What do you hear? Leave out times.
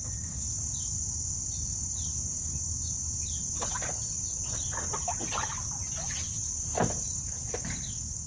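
A steady, high-pitched insect chorus.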